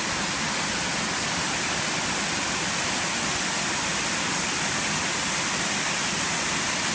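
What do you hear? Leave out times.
Waterfall crashing into a plunge pool: a steady, unbroken rush of falling water.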